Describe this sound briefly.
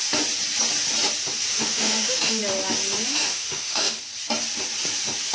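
Butter heating in a metal wok, sizzling quietly and growing louder.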